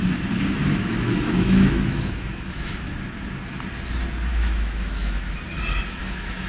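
Outdoor ambience: short, high bird chirps every second or so over a steady low rumble.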